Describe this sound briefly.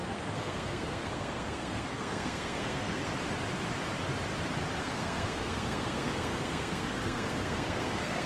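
Mountain stream below the Stuibenfall rushing over boulders: a steady, dense roar of white water with no pauses.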